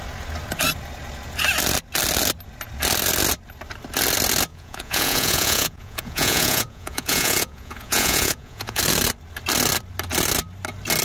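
Cordless impact wrench tightening a car wheel's lug nuts, hammering in a long series of short bursts, about one to two a second, after a quieter start.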